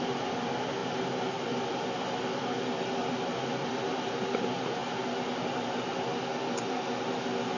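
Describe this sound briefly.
A fan running in the background, a steady whir with a low hum: the air conditioner's fan.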